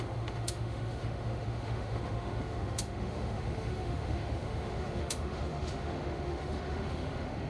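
Diesel switcher locomotive's engine running with a steady low rumble as it rolls slowly past, with a few sharp clicks at irregular intervals.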